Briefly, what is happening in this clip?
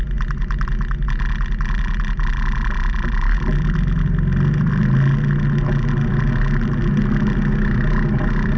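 The engine of a 2019 Can-Am Maverick Trail 800 side-by-side, a Rotax 800cc V-twin, running steadily while the machine is driven along a trail. Its engine speed and pitch shift a few times.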